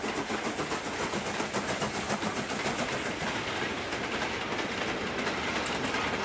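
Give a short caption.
Urie S15 class 4-6-0 steam locomotive working hard with a train of loose-coupled mineral wagons, growing steadily louder as it approaches and passes.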